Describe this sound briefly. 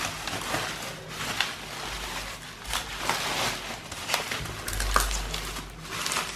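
Plastic packaging crinkling and rustling as hands unwrap a part from a clear plastic bag, with irregular sharper crackles throughout.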